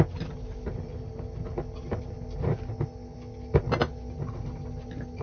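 Fresh green chili peppers and fingers knocking and rubbing against a glass jar as the peppers are pressed in tightly for pickling: irregular soft taps and clicks over a faint steady hum.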